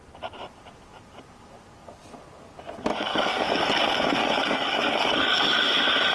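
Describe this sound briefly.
A few light handling clicks.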